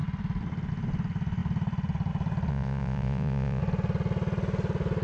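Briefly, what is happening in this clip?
TrailMaster Hurricane 200 mini bike's small single-cylinder four-stroke engine running.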